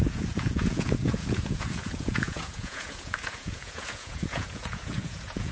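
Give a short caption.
Footsteps crunching irregularly on a gravel track, with wind rumbling on the microphone.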